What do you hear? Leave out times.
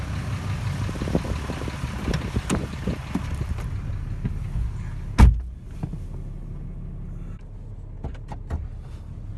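Wind buffeting the microphone over a Ram 2500 pickup's idling engine, with a few knocks as the cab is entered.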